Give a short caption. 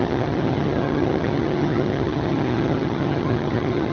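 Beach ambience: a steady rush of surf with the faint chatter of a crowd of beachgoers.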